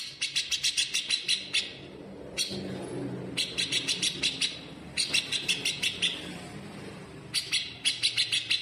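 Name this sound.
bulbul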